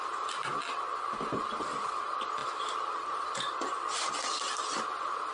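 Cardboard packaging being handled as a box is opened: flaps folding back and an inner cardboard tray sliding out, heard as scattered light scrapes, rustles and taps at irregular intervals over a steady background hum.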